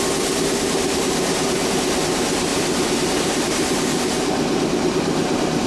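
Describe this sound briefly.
JR 113 series electric train standing at a station platform, its under-floor equipment running with a steady mechanical hum, while a high hiss comes and goes several times.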